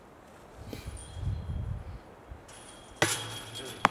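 A disc golf putt strikes the lower metal band of a Discatcher basket with a single sharp clank that rings briefly, about three seconds in. The putt was too short to reach the chains.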